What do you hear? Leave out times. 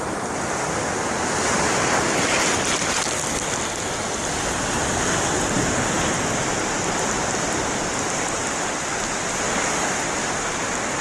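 Ocean surf washing onto a beach in a continuous hiss.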